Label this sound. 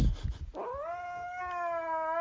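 cat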